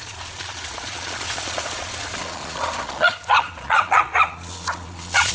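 Dogs wading through shallow pond water, with water sloshing. About three seconds in comes a quick run of five or six barks, and one more bark near the end.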